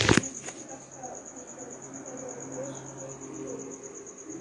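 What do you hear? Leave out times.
A cricket chirping in a steady, fast-pulsing high trill.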